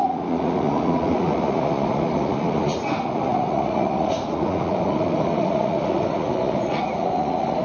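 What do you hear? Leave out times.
Heavy diesel dump trucks running through a tight hairpin bend, their engines a steady dense rumble, with short horn toots now and then and people's voices over the traffic.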